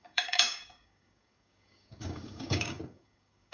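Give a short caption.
Dishes being loaded into a dishwasher's wire rack: three clattering bursts. The first and last ring like glass being set down, and the longer middle one is the rack rattling as it moves.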